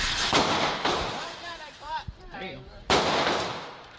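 Two shots from a 9mm Glock 17 pistol about two and a half seconds apart, each followed by a long ringing echo. Faint voices come in between the shots.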